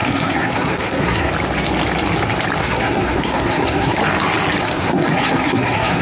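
Thick chicken masala gravy bubbling as it simmers on low heat in a pan, with a spoon stirring through it; two sharper knocks of the spoon stand out near the end.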